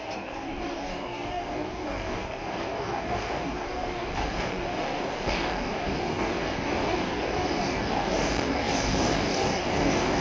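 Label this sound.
subway train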